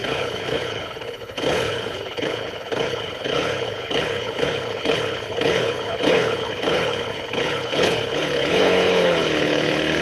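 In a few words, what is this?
race engine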